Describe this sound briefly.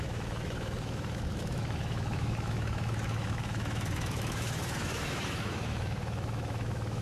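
Motorboat engine running steadily with a constant low hum, as a boat travels across the lake.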